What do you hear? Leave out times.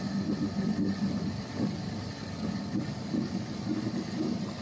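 Suzuki Jimny's engine running at low revs while stuck deep in mud.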